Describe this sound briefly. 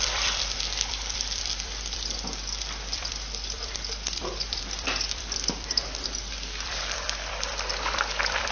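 Semolina puri (raj kachori shell) deep-frying in hot oil while pressed under a ladle, a dense crackling sizzle.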